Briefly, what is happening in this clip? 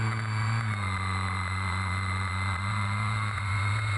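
RC model airplane's motor and propeller running in flight, heard from on the airframe.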